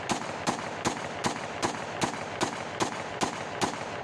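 30-bore (7.62×25 mm Tokarev) pistol fired in a rapid, evenly paced string of shots, about two and a half a second, roughly a dozen in all, each shot sharp and loud.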